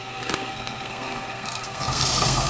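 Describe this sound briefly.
Breville BCG-6500XL conical burr coffee grinder running.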